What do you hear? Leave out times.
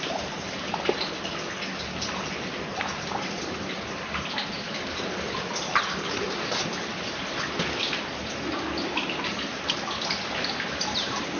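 Rain falling, a steady hiss with scattered sharp drips.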